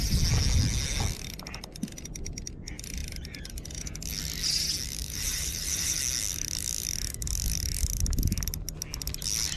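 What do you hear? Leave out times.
Spinning reel being cranked to retrieve a jig, its gears and bail giving a steady whir over a low rumble.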